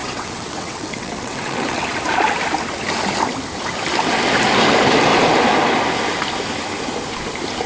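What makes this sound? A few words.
waves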